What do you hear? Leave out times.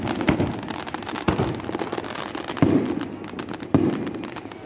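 Fireworks going off.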